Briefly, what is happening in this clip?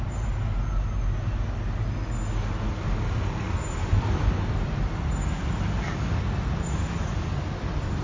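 Steady low rumble of an idling vehicle engine.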